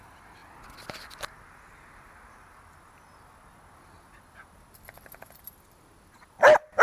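A dog barking twice in quick succession near the end, over faint outdoor background noise.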